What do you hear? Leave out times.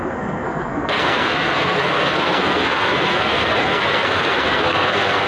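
Small stream flowing, a steady rush of water.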